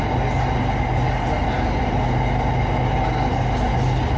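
Red Line electric commuter train running between stations: a steady running noise with a low, even hum.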